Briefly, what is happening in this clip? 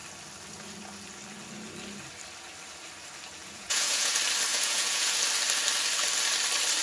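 Pork chops cooking in their soy and oyster sauce marinade in a pan with no oil: the liquid bubbles quietly and grows slowly louder.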